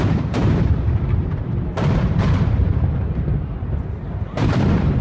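Fireworks bursting: loud bangs coming in three quick pairs, over a continuous low rumble of further reports and echo.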